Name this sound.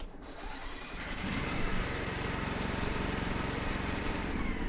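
lawnmower engine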